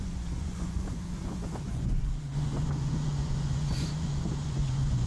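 Ferrari California's V8 engine running at a steady cruise, heard from inside the open-top cabin with wind rushing past. The engine note steps down slightly in pitch twice.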